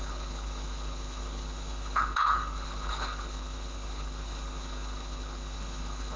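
Steady electrical mains hum with hiss picked up by the recording microphone. A short sharp click comes close to two and a half seconds in.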